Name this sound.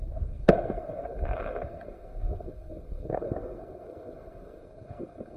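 fireworks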